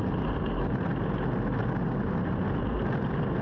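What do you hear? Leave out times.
Longboard wheels rolling steadily over street pavement: a continuous loud rumble with a faint, steady high tone above it.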